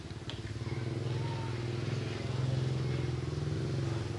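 A motor vehicle's engine running steadily at low revs, getting a little louder around the middle.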